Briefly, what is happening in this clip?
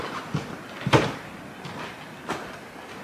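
Distant wooden knocks and clatter of 2x4 lumber boards being carried and set down: a few separate knocks.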